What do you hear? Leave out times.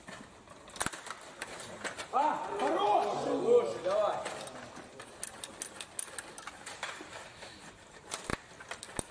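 Stiga Play Off table hockey game in play: a fast, irregular run of clicks and clacks from the rods being pushed and twisted, the plastic players striking the puck, and the puck knocking against the boards.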